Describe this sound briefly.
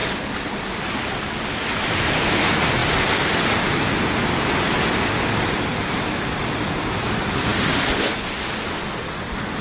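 Sea waves washing in against rocks at the water's edge.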